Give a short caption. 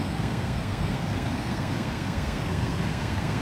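Muddy floodwater of a swollen river rushing steadily over rocks and construction wreckage, a dense unbroken wash of water noise.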